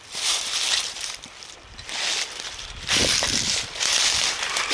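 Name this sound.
footsteps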